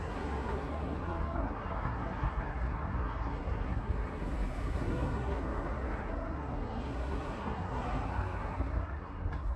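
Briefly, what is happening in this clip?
Wind rumbling on the microphone outdoors, with several slow swells of rushing noise.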